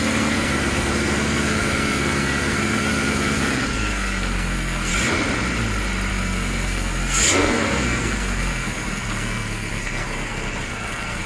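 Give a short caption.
Kawasaki Z1 900's air-cooled four-cylinder engine running on choke just after its first start following a rebuild.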